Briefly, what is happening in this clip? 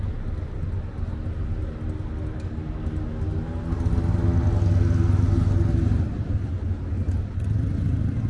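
City street traffic: a steady low rumble of engines.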